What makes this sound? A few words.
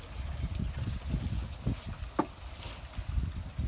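wood knocks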